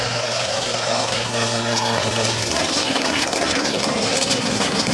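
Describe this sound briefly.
Grumman TBM-3E Avenger's Wright R-2600 twin-row radial engine and propeller droning as the aircraft flies past.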